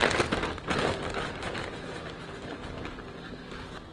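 Plastic zip-top bag of breadcrumbs crinkling as a hand works inside it, with two louder rustles in the first second or so, then softer crinkling.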